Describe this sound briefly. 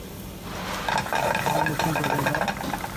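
Chopped ginger, garlic, cumin seeds and whole spices sizzling in hot oil in a non-stick frying pan.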